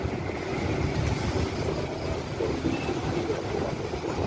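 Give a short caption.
Low, steady rumble of a diesel-electric locomotive hauling a passenger train while it is still far off and approaching slowly.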